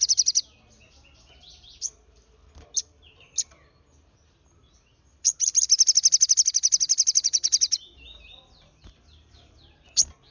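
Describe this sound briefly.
A caged sunbird singing.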